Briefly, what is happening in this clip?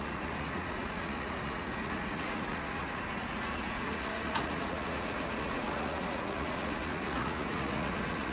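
Steady din of textile mill machinery running in a factory hall.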